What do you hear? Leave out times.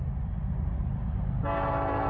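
Freight train led by an EMD SD70ACe diesel locomotive approaching and passing. A low diesel rumble grows steadily louder.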